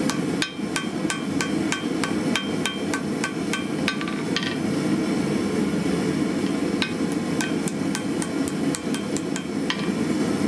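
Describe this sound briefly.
Hand hammer striking hot steel on a steel anvil in runs of quick blows, the anvil ringing after the strikes, over the steady roar of a gas forge burner. The blows are forge-welding the seam of a Damascus habaki shut.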